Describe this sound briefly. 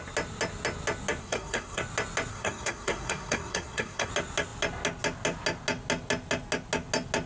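Claw hammer striking a steel drift, driving a new ball bearing into the front wheel hub of a Bajaj RE three-wheeler.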